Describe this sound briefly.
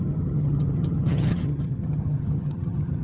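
Road and engine noise of a moving car heard from inside the cabin, a steady low rumble.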